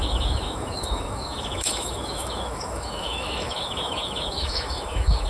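Small birds twittering and singing, faint and continuous, with a single sharp click about two seconds in and a few low thuds near the end.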